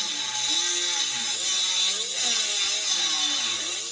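Rotary tool with a cut-off disc cutting a slot into an aluminium sheet: a high motor whine over a grinding hiss. The pitch dips and recovers as the disc bites into the metal.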